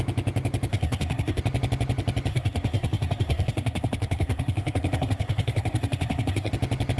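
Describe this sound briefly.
Loncin Guerrero YF300 motorcycle's single-cylinder 300cc four-stroke engine idling steadily in neutral, its exhaust note coming through a carbon-fibre muffler.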